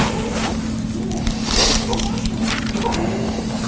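Paper rustling as loose sheets and Bible pages are handled and turned at a pulpit, with two louder swishes, one right at the start and one just before two seconds in. A steady low hum runs underneath.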